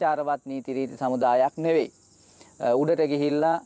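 A man narrating in Sinhala in short phrases, pausing for about a second midway, over a steady high-pitched drone.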